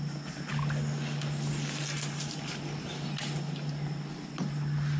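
Low steady hum on a bass boat's front deck while a lure is reeled in, with one sharp click about three and a half seconds in and a softer knock about a second later.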